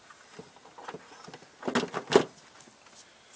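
Handling knocks and rattles of a metal-edged seat box drawer unit being set down and pressed onto its base: a few light clicks, then a louder clatter a little after halfway.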